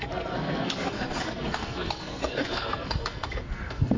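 Audience clapping with chatter mixed in. It starts suddenly and is dense and loud.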